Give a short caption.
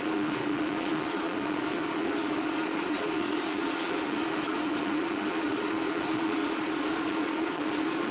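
Steady electrical hum of an induction cooktop heating a pan of oil, under the soft rustle of sliced onions being mixed by hand with gram flour and spices.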